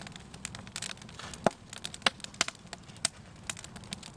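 Wood campfire crackling in a metal fire ring: irregular sharp pops and snaps, a few much louder than the rest, over a low steady rumble.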